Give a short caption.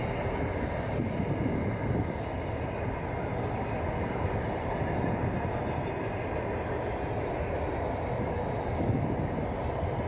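Freight train of double-stacked container wagons rolling steadily past close by: a continuous rumble of wheels on the rails, with faint steady whining tones from the wheels.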